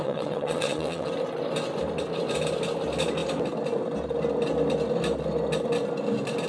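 Coffee bubbling and crackling in the glass brewing chamber of a balancing siphon coffee maker, with many small pops over a steady hiss.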